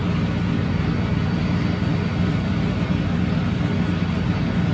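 Steady low hum of background room noise, such as a fan or air handler running, with no distinct events.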